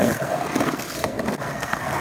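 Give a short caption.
Skateboard wheels rolling over smooth concrete, the rumble rising and falling, broken by repeated sharp clacks of the board popping and landing.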